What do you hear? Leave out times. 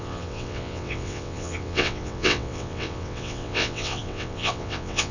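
Close-miked chewing of gimbap.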